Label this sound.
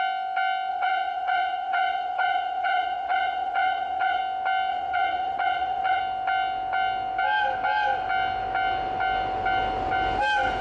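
freight train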